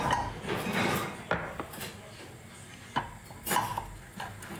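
Kitchen utensils and dishes clinking and knocking: a string of separate clatters, as of a ladle and crockery being handled.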